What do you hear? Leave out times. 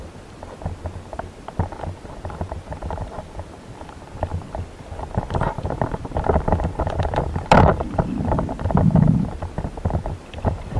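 Underwater noise picked up by a camera on a speargun during a breath-hold spearfishing dive.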